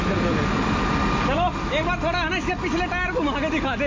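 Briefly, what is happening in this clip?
Large diesel engine of a Wirtgen WR 2400 road recycler, a 430 hp twin-turbo Mercedes-Benz, idling steadily: a loud low rumble with a constant high whine over it.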